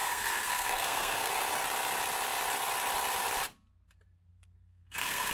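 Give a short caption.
Small 3/8-inch impact wrench hammering on a seized sway bar fastener that won't break loose.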